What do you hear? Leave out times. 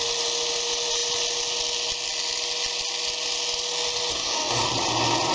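Two Harbor Freight angle grinders running free with no load: a steady whine with some rattle.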